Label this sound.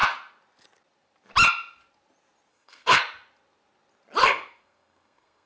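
dog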